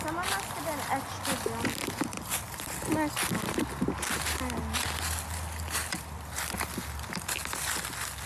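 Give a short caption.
Footsteps crunching through dry fallen leaves, an irregular run of crackles and snaps, with a voice making brief sounds now and then.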